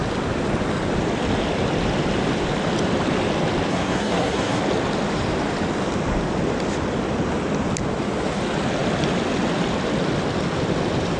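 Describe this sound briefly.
Creek water rushing steadily.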